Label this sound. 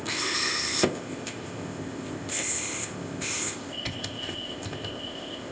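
electric screwdriver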